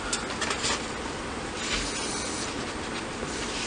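Pages of a paperback book rustling as it is flexed and opened by hand: a few soft, brief paper rustles over a steady low hiss.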